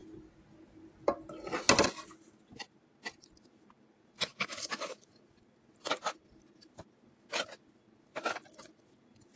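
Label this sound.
spoon scraping pan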